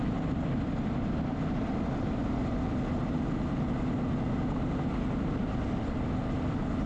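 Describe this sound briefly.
Motorcycle engine running steadily at cruising speed, mixed with wind and road noise, heard from on the bike while riding.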